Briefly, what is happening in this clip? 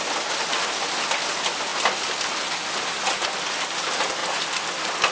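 Torrential rain in a hailstorm: a loud, steady hiss of rain pouring onto the road and cars, with frequent sharp clicks and knocks of hailstones striking nearby surfaces.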